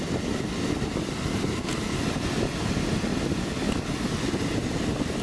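A window air conditioner running at close range: a steady low rush from its fan and compressor, with a couple of faint clicks. The compressor is working harder than normal in the enclosure and drawing more current than it should.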